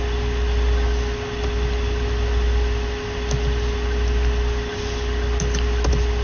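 Steady low electrical hum with a faint constant tone above it, swelling and dipping every second or so. A few faint clicks come near the end.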